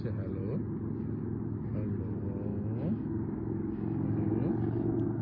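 Steady low mechanical hum of a chairlift in motion, with faint voices talking now and then.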